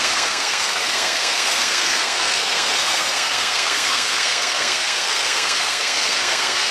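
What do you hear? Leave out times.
Freight train of loaded hopper wagons rolling past behind a class 232 diesel locomotive.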